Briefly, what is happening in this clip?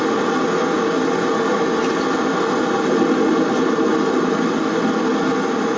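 Steady hum of a laboratory fume hood's ventilation fan, with a few faint clicks of glassware and sample handling.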